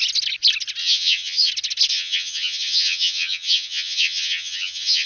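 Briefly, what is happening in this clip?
Young sparrows chirping in a dense, unbroken chorus of rapid, overlapping chirps. It is a lure recording of juvenile sparrow calls, the kind played through a loudspeaker to draw sparrows down to a trap.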